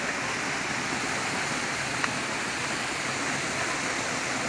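Steady rush of a rocky hill stream cascading over boulders, with one small sharp click about two seconds in.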